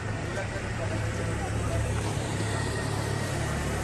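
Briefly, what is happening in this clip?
A car engine running with a steady low hum as an SUV drives off along the street.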